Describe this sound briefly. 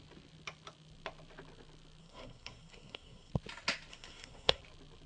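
Sharp metallic clicks and knocks of hard drive magnets and their steel base plates being pushed by hand in a bench vise.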